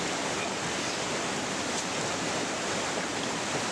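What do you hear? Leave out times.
Mountain stream rushing steadily over rocks, a loud, unbroken wash of water.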